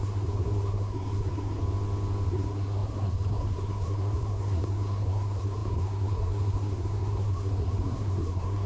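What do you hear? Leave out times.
Abukuma Express AB900 series electric train standing still, its onboard electrical equipment giving a steady low hum with a few fixed higher tones.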